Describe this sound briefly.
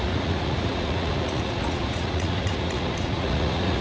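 A beef and vegetable stir-fry sizzling steadily in a frying pan on the stove, with a low hum underneath.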